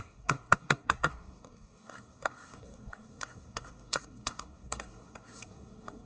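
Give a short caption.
Metal spoon stirring thick chili mac with melting cheese in a metal skillet, clinking and scraping against the pan with a wet squelch. Scattered clicks run throughout.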